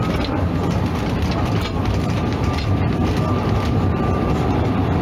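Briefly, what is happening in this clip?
Narrow-gauge steam locomotive and its train running slowly, heard from just behind the cab: a steady rumble and rattle of the wheels and motion.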